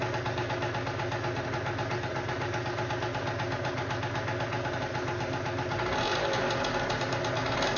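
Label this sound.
scooter engine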